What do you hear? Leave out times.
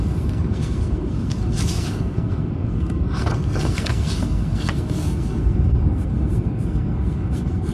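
Wooden pencil scratching on sketchbook paper in short intermittent strokes, over a steady low hum.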